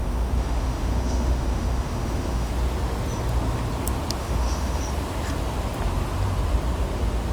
Anderlecht, Belgium - Quiet by the community garden
In this part of Brussels one walks thought a fast changing succession of sonic places, streets, hidden cul-de-sacs, closed gardens, cobbles, open spaces and busier. This one of the quietest spots. Even the gravel of the path makes little sound when you walk.
15 October 2016, 16:25